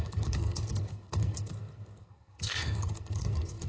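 Typing on a computer keyboard: a quick run of key clicks, a short pause a little after two seconds in, then more keystrokes.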